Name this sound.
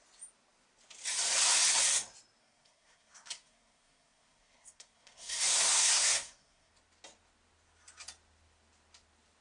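knitting machine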